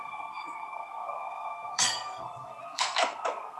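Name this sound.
spoon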